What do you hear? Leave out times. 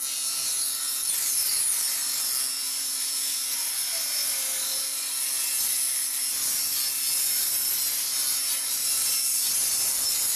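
Ridgid 10-inch table saw ripping about half an inch off the grooved edge of a pine tongue-and-groove board: the motor runs at a steady pitch under the cut for most of the time.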